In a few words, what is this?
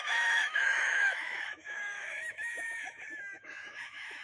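rooster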